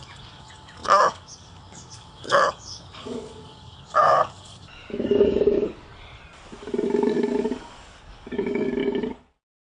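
Golden takin calling: four short, sharp calls about a second and a half apart, then three longer, lower calls of about a second each.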